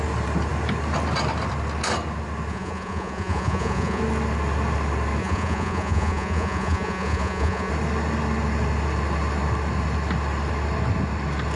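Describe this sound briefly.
SANY SY210C-9 crawler excavator's diesel engine running steadily under working load while it digs, swings and lifts sand, with a low, even drone.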